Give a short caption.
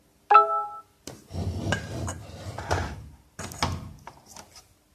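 Handling noise from an NEC LT25 projector's plastic case being turned over and moved on a desk: bumps and rubbing.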